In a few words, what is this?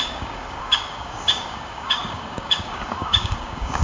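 bird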